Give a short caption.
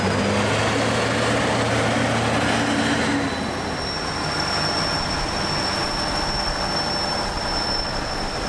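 Kirovets K-700A tractor's V8 diesel engine running hard under load while driving over a silage heap, the engine note rising and falling.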